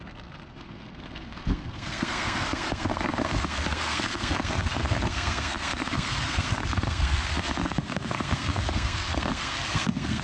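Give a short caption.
Fireworks display: aerial shells bursting over spark fountains, a dense crackling hiss studded with sharp bangs.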